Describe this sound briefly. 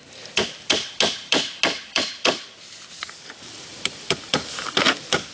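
Claw hammer driving plastic cap nails through plastic sheeting into wooden skids.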